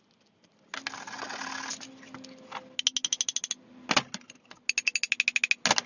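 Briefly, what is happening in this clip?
Assembly of 3/4-inch PVC pipe and fittings.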